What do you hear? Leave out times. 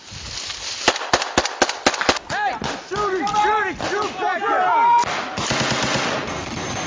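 Small-arms fire.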